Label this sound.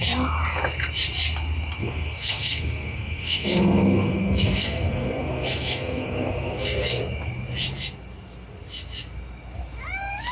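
insects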